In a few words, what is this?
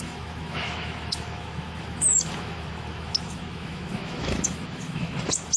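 tit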